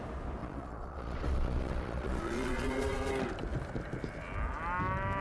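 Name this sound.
rain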